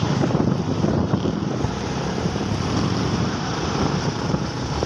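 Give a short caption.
Wind rushing and buffeting over the microphone of a moving motorcycle, over a steady bed of engine and road noise from city traffic.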